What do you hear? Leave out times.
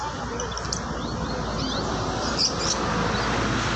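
Caged songbirds chirping and whistling in short high notes.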